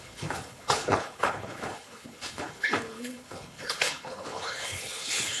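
Scattered light knocks and clicks of equipment being handled and turned round, in a small room.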